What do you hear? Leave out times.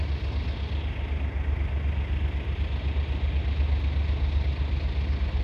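Steady low diesel engine hum from a lorry idling at the crossing barrier and an approaching train, growing gradually louder as the train draws near.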